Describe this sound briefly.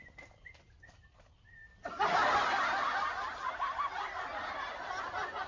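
A bird chirping in short whistled notes over a quiet background.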